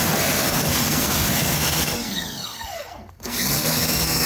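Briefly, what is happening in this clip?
Sun Joe electric pressure washer running, its motor and pump humming steadily under the hiss of the high-pressure water jet striking the car's body and wheel.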